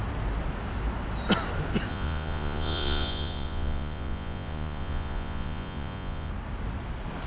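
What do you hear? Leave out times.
Outdoor city street ambience: a steady low rumble of traffic.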